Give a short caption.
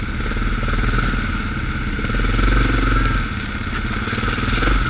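ATV engine running steadily under way on a rough, slushy trail.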